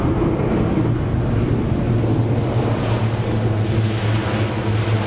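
Lockheed Martin LM-100J Hercules's four Rolls-Royce AE 2100 turboprops with six-blade propellers running as it rolls out on the runway after landing. A steady low propeller hum sits under a broad engine roar, and the hum firms up about a second in.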